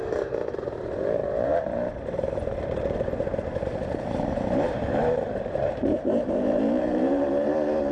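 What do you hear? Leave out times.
Enduro motorcycle engine running under load, its revs rising and falling constantly as it is ridden off-road.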